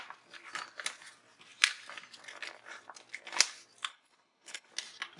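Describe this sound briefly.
Paper and stickers being handled on a desk: irregular crisp clicks, snips and rustles.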